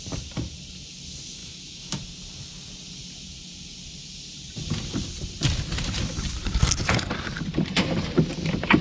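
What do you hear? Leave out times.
Leafy tree branches rustling and crackling as they are grabbed and pulled overhead, with knocks on the kayak.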